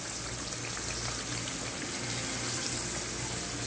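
Gram-flour-battered potato slices deep-frying in hot oil: a steady sizzle and bubbling.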